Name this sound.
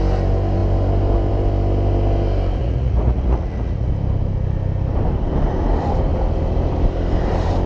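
scooter engine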